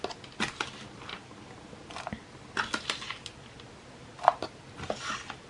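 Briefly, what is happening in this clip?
A metal spoon scooping gritty potting mix from a plastic tray and tipping it into a plastic pot: scattered scrapes, small rattles and clicks of grains against plastic, with short pauses between scoops.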